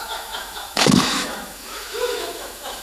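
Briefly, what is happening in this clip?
A faint, distant voice of a congregation member calling out an answer off-microphone in a hall.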